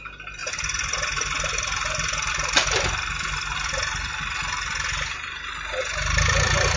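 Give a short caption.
Diesel engines of a farm tractor hauling a loaded soil trolley away and a JCB 3DX backhoe loader digging.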